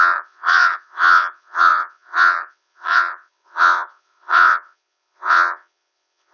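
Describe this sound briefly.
Large-billed crow calling.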